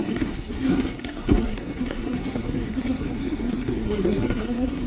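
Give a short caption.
Mountain bike rolling over a gravel trail with wind and tyre noise and a few knocks from the rough ground.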